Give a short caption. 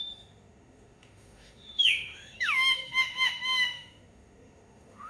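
Indian ringneck parakeet calling.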